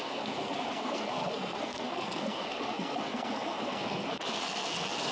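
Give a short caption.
Shallow mountain stream running and babbling over stones, a steady rush of water.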